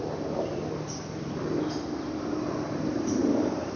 Vila Santos, São Paulo - State of São Paulo, Brazil - Trilha das Figueiras - i
In the initial hiking path one can hear the antrophony felt at the place as well the variety of birds inhabiting the place.
São Paulo - SP, Brazil